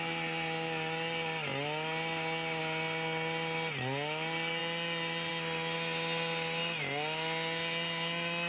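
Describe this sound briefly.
Stihl MS 881 chainsaw at full throttle cutting mahogany.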